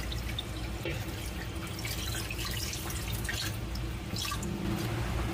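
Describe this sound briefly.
Water dripping and trickling off washed spinach leaves pressed by hand in a metal bowl, draining into a sink.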